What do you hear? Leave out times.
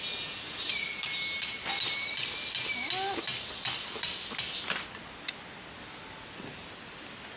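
Hammer driving tent pegs into the ground while a tarp is pitched.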